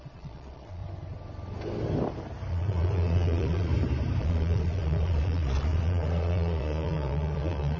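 Engine of an off-road side-by-side vehicle driving fast over rough ground. It grows louder about two seconds in, then runs steadily.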